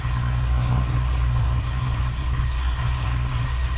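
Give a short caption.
John Deere 270 skid steer's diesel engine idling with a steady, unchanging low drone.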